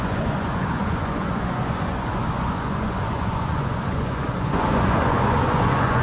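A steady low engine hum over outdoor background noise, getting louder about four and a half seconds in.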